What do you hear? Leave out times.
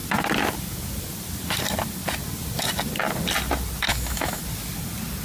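Small alternator parts clicking and tapping on cardboard.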